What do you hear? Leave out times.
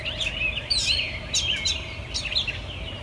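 Dawn chorus: many songbirds singing and chirping at once in dense, overlapping bursts.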